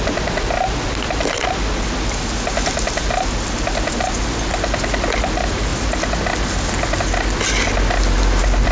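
Two rabbits chewing dry meadow hay: quick runs of fine crunching clicks, several a second, with a louder crackle of hay about a second in and again near the end.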